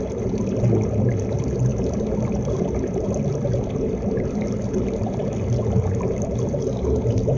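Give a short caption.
River current recorded underwater by a waterproof action camera resting on a pebble bed: a dense, muffled rush and rumble of flowing water, heaviest in the deep range.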